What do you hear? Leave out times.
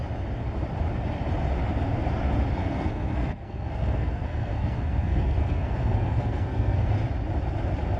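Double-stack container freight train rolling past: a steady rumble and rattle of the cars' wheels on the rails.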